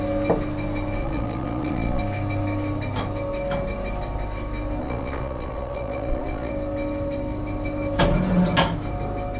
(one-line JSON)
{"title": "bul. Stefan Stambolov, Sofia Center, Sofia, Bulgarien - Elevator Sound", "date": "2018-04-26 10:05:00", "description": "From the 6th floor to the ground with Tascam DR-44WL", "latitude": "42.70", "longitude": "23.32", "altitude": "544", "timezone": "Europe/Sofia"}